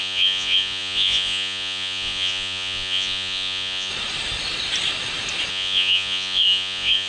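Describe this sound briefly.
Birds chirping.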